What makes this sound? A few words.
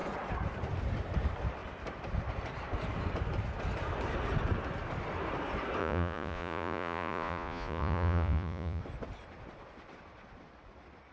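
steam train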